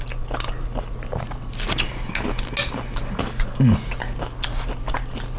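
Close-miked crunching and chewing of Flamin' Hot Doritos nachos, irregular sharp chip crunches with the sharpest about two and a half seconds in.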